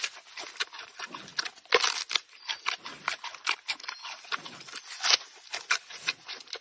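Giant panda biting and chewing a fresh bamboo shoot: quick, irregular crunches and snaps of the fibrous shoot, with a sharp crack about two seconds in.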